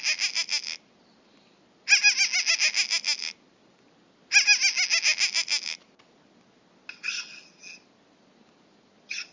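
A bird calling: three bursts of fast repeated notes, about a dozen to each burst, each lasting a little over a second with a gap of about a second between them, then two shorter, rougher calls near the end.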